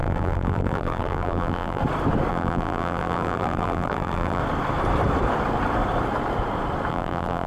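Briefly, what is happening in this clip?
Motorcycle riding over a rough, loose gravel road: the engine running under a steady rumble of tyres on stones, with knocks from the bike jolting over bumps.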